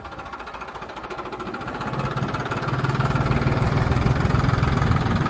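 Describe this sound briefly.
Farmtrac 60 tractor's diesel engine running steadily.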